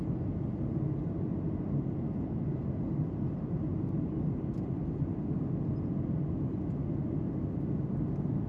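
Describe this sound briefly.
Steady cabin noise of a Boeing 737-900ER in flight, heard from inside the cabin: an even, low-pitched drone from its CFM56-7B turbofan engines and the airflow over the fuselage.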